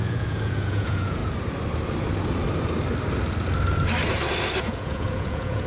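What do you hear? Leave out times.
Honda Gold Wing's flat-six engine running as the touring motorcycle rides slowly around and pulls up.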